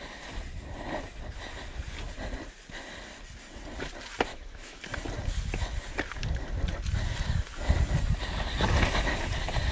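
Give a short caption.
Downhill mountain bike ridden fast over a rough dirt track, heard from a camera on the bike or rider: frequent knocks and rattles of the bike over bumps and roots, with tyre noise on dirt.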